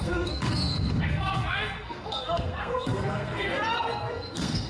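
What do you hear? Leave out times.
A volleyball being struck several times during a rally, with sharp hits echoing in a large gymnasium.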